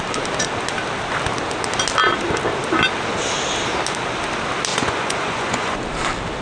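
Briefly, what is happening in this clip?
Wood fire burning under skewered fish and a cooking pot: a steady hiss with scattered crackling pops.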